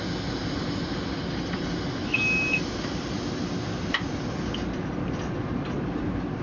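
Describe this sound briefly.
Steady rumble inside a diesel-electric locomotive's cab while the train is underway: engine and wheels on rail, with a faint hum underneath.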